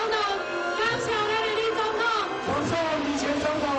Former president is a speech, Sony ECM-MS907, Sony Hi-MD MZ-RH1
26 June 2010, 17:35